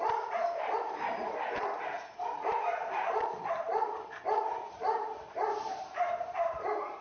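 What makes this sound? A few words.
dog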